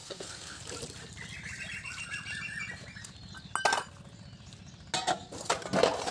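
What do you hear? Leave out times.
Stainless-steel plates and pots being washed under a hand pump: water splashing and running, with frequent sharp clinks of steel dishes knocking together.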